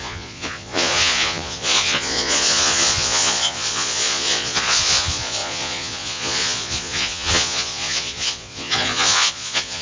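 Saplings and branches rustling, cracking and being dragged through undergrowth as brush is cleared by hand, in irregular bursts with scattered sharp snaps.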